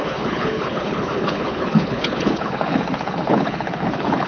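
A dinghy's outboard motor running steadily under way, with wind on the microphone. A brief thump comes about two seconds in.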